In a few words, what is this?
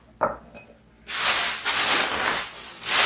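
glass bottles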